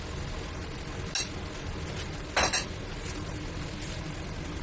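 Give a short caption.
A metal spoon clinks sharply against a glass bowl while scooping out chopped filling.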